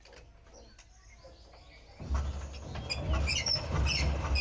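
Power tiller's single-cylinder diesel engine being hand-cranked. About two seconds in it catches and starts running with a loud, fast low chugging that grows louder, with sharp ticking on top.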